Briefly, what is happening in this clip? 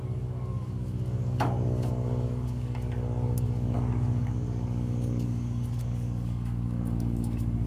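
Steady low mechanical hum of a running machine.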